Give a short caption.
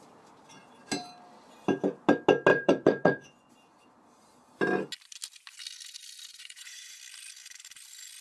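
A quick run of about eight ringing metallic clinks on the cast-iron body of an old Stanley No.5 hand plane.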